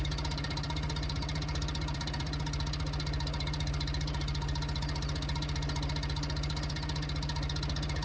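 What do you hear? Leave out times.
1922 Morris Bullnose's 11.9 HP side-valve Hotchkiss four-cylinder engine ticking over steadily, heard at the exhaust.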